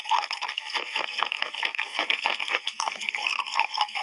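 Close-miked wet chewing of a mouthful of soaked chalk: sticky, wet mouth sounds with a dense run of small crackles.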